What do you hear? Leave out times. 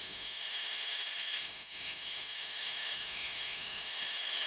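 Chainsaw idling.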